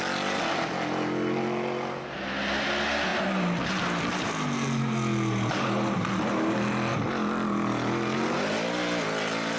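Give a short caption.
Hillclimb race cars, a single-seater and sports prototypes, accelerating hard through bends one after another. The engine note climbs and drops again and again with each gear change and lift of the throttle.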